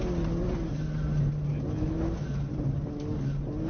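VW Golf rally car's engine running hard at speed on a gravel stage, heard from inside the cabin. Its pitch steps and bends up and down with the throttle over a constant rush of tyre and gravel noise.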